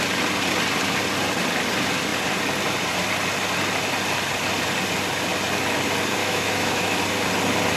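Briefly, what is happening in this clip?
Magimix food processor running continuously, its blade buzzing as it chops dry nuts and hemp seeds into coarse crumbs.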